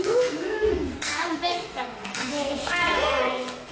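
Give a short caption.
Children's voices talking and calling out over one another, the pitch rising and falling, with sharp claps and clicks mixed in.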